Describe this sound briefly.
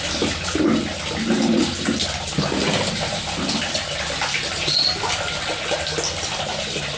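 Tap water running into a sink while dishes are washed by hand, with a few sharp clinks and knocks of dishes being handled.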